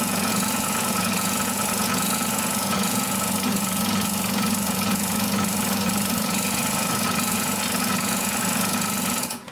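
Benchtop drill press motor running steadily, spinning a roll-crimping die down onto a plastic shotshell hull to roll-crimp its mouth. It stops near the end.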